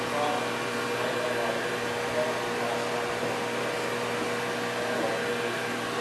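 Steady background hum with a constant low tone and a faint hiss underneath.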